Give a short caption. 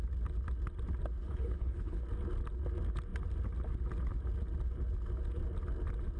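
Loud, steady low rumble and wind buffeting on a handlebar-mounted camera as a 29er mountain bike rolls over dirt singletrack, with the rattle of the bike over the rough trail.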